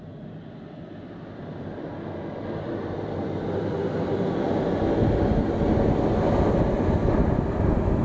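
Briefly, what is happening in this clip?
Air rushing into a space station airlock during repressurization.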